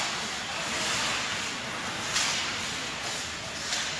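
Ice hockey game sound in an indoor rink: a steady hiss of skates on the ice and hall noise, broken by a few sharp knocks of play.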